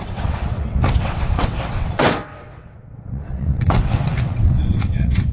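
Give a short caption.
Semi-automatic pistol fired in an action-shooting course of fire.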